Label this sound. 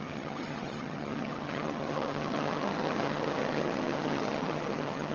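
surf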